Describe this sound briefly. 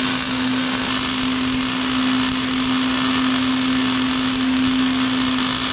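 A power tool motor running steadily without a break, a constant hum under a strong high hiss.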